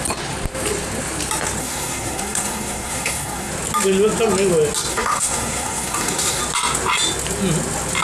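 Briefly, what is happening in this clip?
A small child stirring and tapping a spoon inside a pot: irregular clicks, knocks and scrapes.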